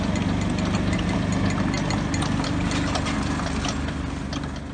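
John Deere Gator utility vehicle's engine running steadily while towing a rebuilt John Deere side-delivery hay rake, with rapid light clicking and rattling from the rake. The sound fades out near the end.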